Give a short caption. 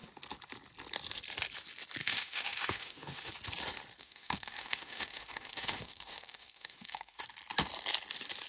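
Plastic shrink wrap being torn and peeled off a Blu-ray case, crinkling.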